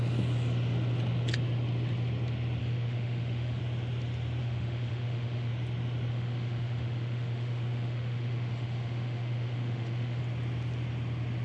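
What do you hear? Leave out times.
Steady low electrical hum from the hydroelectric dam's generating equipment, held at one pitch throughout, over a constant rushing noise; a couple of faint clicks.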